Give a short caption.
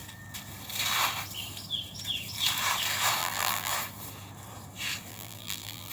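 Clumps of dry sand-like crushed yellow stone are crumbled by hand, with gritty crunching and grains pouring through the fingers.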